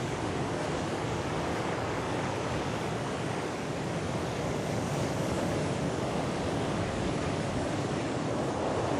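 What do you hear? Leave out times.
Heavy ocean surf breaking and washing up the beach.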